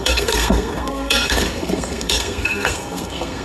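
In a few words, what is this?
spoon stirring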